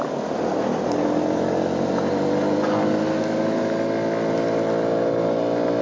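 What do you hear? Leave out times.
Motorcycle engine running under throttle, its pitch climbing slowly.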